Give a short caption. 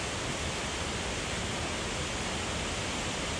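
Steady, unbroken rush of water pouring over a dam waterfall.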